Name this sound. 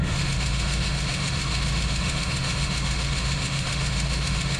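grease gun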